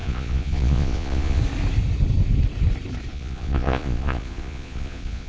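Wind buffeting the action-camera microphone over the rumble of a Commencal Clash mountain bike's tyres rolling fast down a loose gravel trail. A few sharp clatters, typical of chain and frame rattle over rough ground, come about three and a half seconds in.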